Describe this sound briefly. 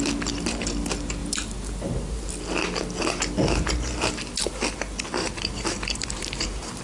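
Close-miked chewing of a mouthful of meat-stuffed bell pepper: many short, irregular wet clicks and smacks of the mouth and teeth.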